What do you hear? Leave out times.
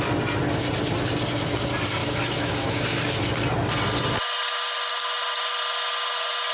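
Exhaust fan running steadily, drawing air through newly installed smoke ducting, with a low hum under a rushing noise.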